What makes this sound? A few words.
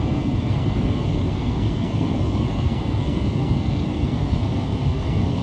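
ambient noise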